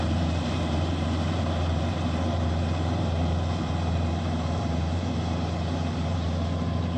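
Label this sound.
tractor engine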